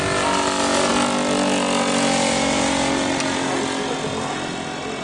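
KOLM 50cc four-stroke petrol engine of a 2.7 m Tiger Moth model biplane running in flight as the plane passes, its pitch sliding slowly down and the sound fading gradually toward the end.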